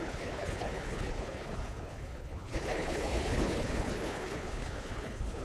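Mediterranean surf washing onto a sandy beach, a steady rush of breaking waves. The rush swells suddenly about two and a half seconds in as a larger wave breaks.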